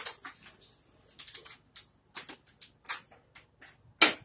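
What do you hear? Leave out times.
Irregular plastic clicks and snaps of Snap Circuits parts being pressed onto and pulled off the plastic base grid as a momentary switch is fitted.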